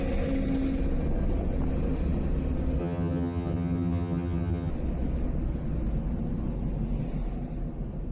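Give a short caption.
Steady road noise inside a moving car's cabin at motorway speed: tyre and engine rumble.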